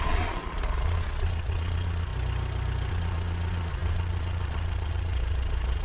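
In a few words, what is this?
tractor engine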